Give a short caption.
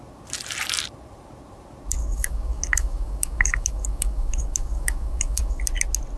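Small plastic lip-tint and liquid-blush tubes handled and their caps twisted by fingers in rubber finger cots: scattered sharp clicks and light scrapes.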